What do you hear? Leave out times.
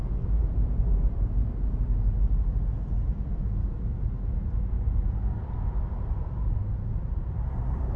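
Steady low rumble of street ambience with distant traffic.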